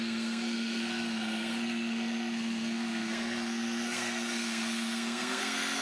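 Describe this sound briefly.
Super stock pulling tractor's engine running at full power under load as it drags the pulling sled.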